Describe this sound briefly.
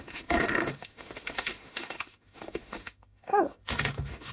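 Small plastic wrapper of a miniature toy being cut with scissors and picked open by hand.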